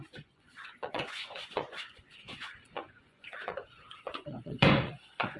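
Plywood pigeon cage being handled: its hinged wooden door opening and closing with scattered knocks and clicks, and one loud thump about four and a half seconds in.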